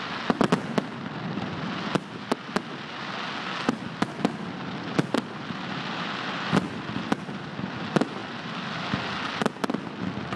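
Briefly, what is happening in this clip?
Aerial fireworks display with shells bursting overhead.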